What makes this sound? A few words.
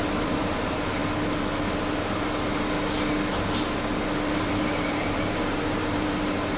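appliance hum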